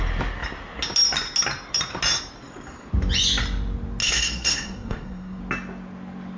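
A spoon clinks against a ceramic cup, a run of sharp ringing clinks. About three seconds in there is a short slurp from the cup, then more clinks. A low steady hum comes in just before the slurp.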